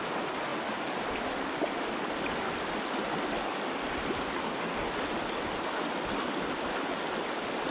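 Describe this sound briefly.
Mountain stream water rushing steadily, an even hiss with no change in level.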